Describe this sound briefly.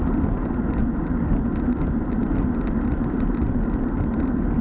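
Steady rush of wind on a bicycle-mounted action camera's microphone, mixed with tyre noise, as the road bike runs at about 45 km/h.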